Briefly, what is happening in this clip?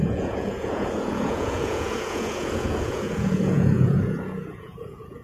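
Wind rushing over the microphone together with motorcycle engine and street traffic noise while riding.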